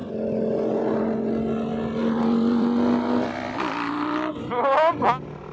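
Motorcycle engines on a group ride: a steady engine note climbing slowly, then two sharp, quick revs of a sport bike about four and a half seconds in.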